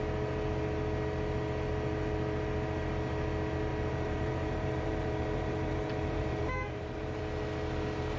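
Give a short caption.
Diesel engines of a truck-mounted concrete boom pump and a ready-mix truck running steadily.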